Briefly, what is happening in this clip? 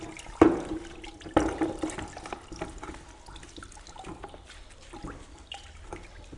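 Paint roller cover being squeezed and sloshed by hand in a bucket of water, rinsing out emulsion wall paint, with irregular splashing and squelching.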